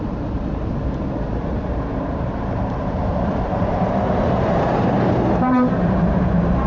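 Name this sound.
truck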